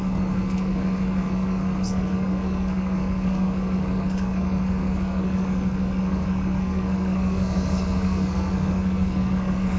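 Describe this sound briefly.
Vehicle engine idling in stopped traffic: a steady low hum under a constant rumble.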